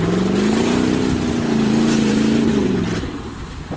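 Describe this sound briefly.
Pickup truck's engine revving hard under load as it ploughs through mud and water.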